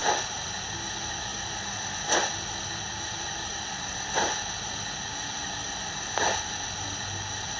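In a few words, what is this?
model locomotive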